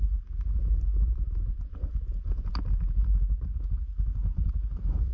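Snowboard sliding and scraping over firm groomed snow: a steady rough rumble with clattering chatter from the board, and one sharper scrape a little under three seconds in.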